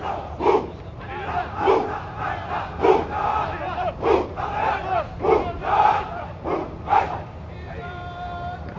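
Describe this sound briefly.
A formation of police commandos chanting in unison as they jog, a rapid run of short, loud shouts of many voices together.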